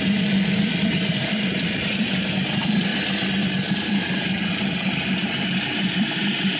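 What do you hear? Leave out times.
Mariner 4 hp two-stroke outboard motor running steadily with its leg in a barrel of water, the water churning.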